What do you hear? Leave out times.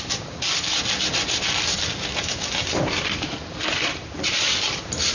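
Green scouring pad scrubbing aluminum dirt-bike parts in a tub of soapy cleaner and water.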